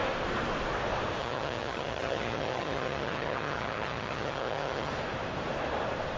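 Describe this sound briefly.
Twin-engine Airbus A330 airliner landing.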